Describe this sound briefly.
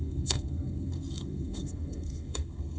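Clear plastic protective film crinkling as it is peeled off an AirPods Pro charging case, with a few sharp clicks.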